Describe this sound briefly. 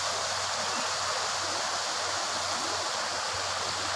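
Shallow rocky river rushing steadily over and around stones.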